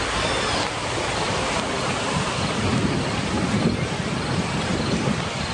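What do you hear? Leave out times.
Thunderstorm.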